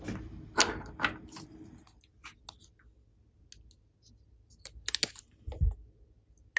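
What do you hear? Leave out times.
Slime being handled.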